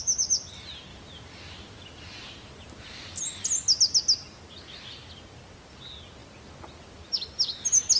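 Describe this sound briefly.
Red warbler singing.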